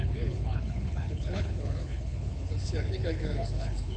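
Indistinct talk of people nearby over a steady low rumble.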